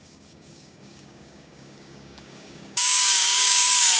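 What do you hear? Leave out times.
Electric hand drill running in several separate bursts, boring holes through a knife's steel tang and its wooden handle scales.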